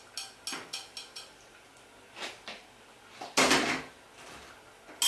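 Kitchenware being handled: a few light clicks in the first second and a half, a louder knock about three and a half seconds in, and a short clink that rings briefly near the end.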